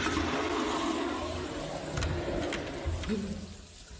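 Commercial flush-valve toilet flushing with a loud rush of water. A can is stuck in the bowl, so the water splashes back out. The rush fades away after about three seconds.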